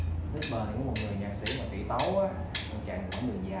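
A metronome ticking steadily, about two clicks a second, keeping time for guitar practice.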